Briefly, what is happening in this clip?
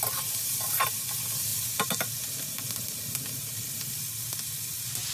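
Diced onion and green capsicum sizzling in hot oil in a steel kadhai, with a metal spatula clacking and scraping against the pan as they are stir-fried.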